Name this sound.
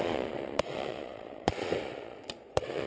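shotgun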